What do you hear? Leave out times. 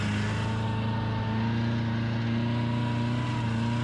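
A vehicle engine running at steady revs, its pitch drifting slightly up and down without a break.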